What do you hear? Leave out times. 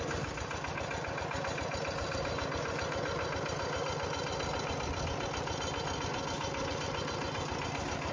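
An engine running steadily, with a fast, even beat.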